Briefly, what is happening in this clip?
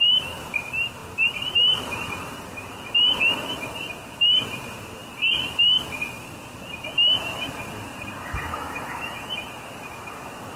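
Night chorus of frogs and crickets.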